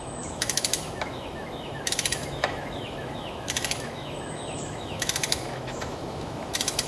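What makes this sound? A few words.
ratchet wrench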